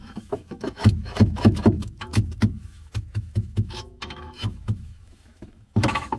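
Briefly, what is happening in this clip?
Earth being rammed with a tamper inside timber wall formwork.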